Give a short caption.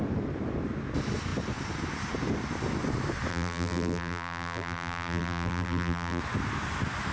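Boeing 747 jet engine noise, a loud, steady, low-heavy sound with wind buffeting the microphone.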